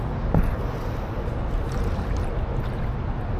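Steady rush of river water close to the microphone, with one light knock about half a second in.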